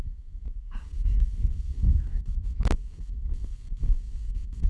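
Handling noise from a phone microphone as the phone is carried and swung: a low rumble with uneven thumps, and one sharp knock about three seconds in.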